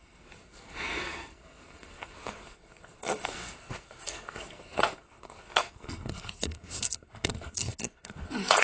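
Scattered taps and knocks of hands, knees and toys on a hardwood floor close to the microphone, thickest in the second half, with a louder breathy rustle near the end.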